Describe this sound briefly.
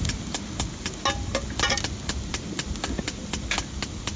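Wood fire crackling and popping in an open camp grill, with a few sharp knocks and clinks from cookware being handled and set down.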